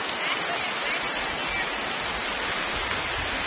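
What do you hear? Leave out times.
Steady rushing of river water flowing past a gravel bar.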